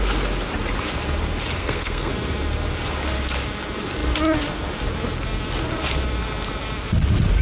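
Insects buzzing steadily, with a few sharp crackles scattered through and a short chirp about halfway. A louder low rumble starts near the end.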